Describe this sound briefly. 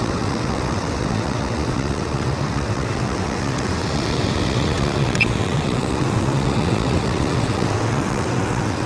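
Steady outdoor noise of ocean surf and wind.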